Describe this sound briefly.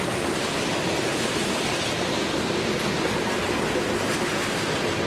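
Freight train of covered hopper cars rolling past close by: a steady, loud noise of steel wheels on rail that holds even throughout.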